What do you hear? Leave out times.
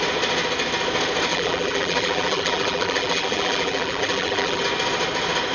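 Carbide insert shell mill on a vertical milling machine taking a light cut, about ten thousandths of an inch deep, across the side of a 4140 steel block as the table feeds.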